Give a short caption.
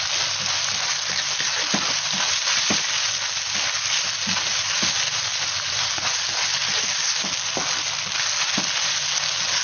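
Shredded chicken stir-fry with torch ginger flower sizzling steadily in hot oil in a wok.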